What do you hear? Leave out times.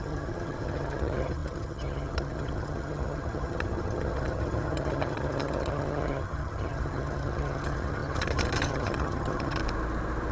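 Car engine and tyre noise heard from inside the cabin while driving on wet pavement. The engine pitch rises and falls through the gears. Clusters of rattles and knocks come in over bumps.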